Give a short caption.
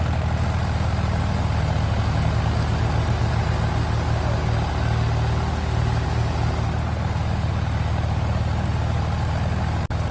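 Tractor diesel engines running hard under load as the tractors pull against each other in a tug-of-war, a loud, steady deep drone.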